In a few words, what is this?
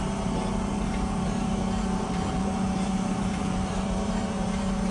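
train horn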